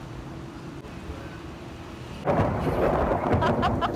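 Dust-storm wind: a steady low rush, then about two and a half seconds in a strong gust hits the phone's microphone with loud, rough buffeting.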